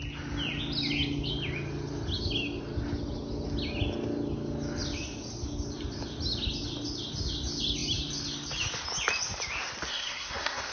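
A songbird singing in woodland, short high chirping phrases repeated over and over, over a steady low hum that stops about eight seconds in. Footsteps on a forest dirt trail come in near the end.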